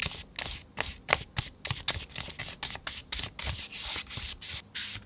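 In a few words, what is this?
paintbrush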